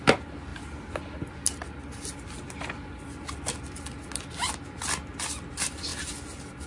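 A deck of tarot cards being shuffled and handled: scattered soft flicks and clicks, with one sharper snap just after the start, over a low steady hum.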